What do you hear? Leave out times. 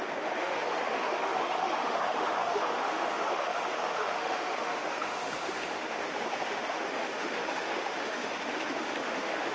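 Stream water flowing, a steady, even rush of running water.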